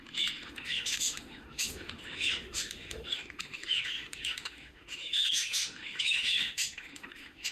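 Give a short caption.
Several pet budgerigars chirping and chattering in quick bursts, with a few dull low bumps among the calls.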